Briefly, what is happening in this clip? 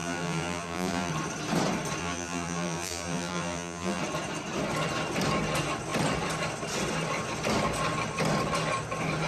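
Dish-shaped scrap steel pieces clanking against each other as they are stacked by hand and dropped into a bin, in sharp irregular knocks, over the steady hum of running workshop machinery.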